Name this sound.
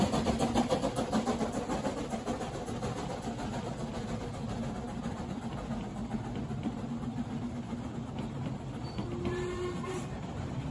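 steam train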